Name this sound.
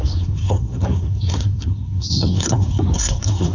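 hose clamp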